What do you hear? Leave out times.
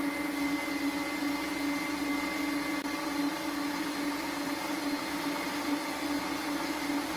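Electric stand mixer running steadily as it beats a dense fruit cake batter.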